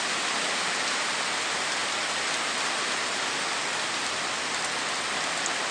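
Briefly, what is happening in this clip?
Steady rain falling, with water streaming off the edge of a tarp overhead.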